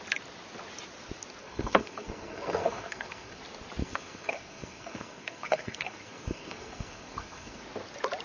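A kayak being paddled quietly: soft paddle dips and water drips with scattered light knocks on the hull, one sharper knock about two seconds in, followed by a short swirl of water.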